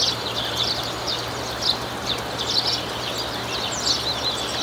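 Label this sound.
birds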